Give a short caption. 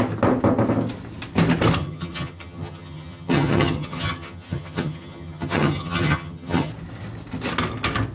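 Large slip-joint pliers clanking, clicking and scraping on the steel of a forklift power steering cylinder as they grip, turn and are reset on its stiff, fine-threaded end, which is being unscrewed a bit at a time. The noises come in irregular clusters of sharp metal knocks.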